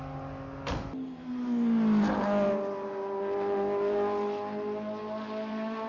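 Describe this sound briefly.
Ferrari Testarossa's flat-12 engine accelerating hard through the gears.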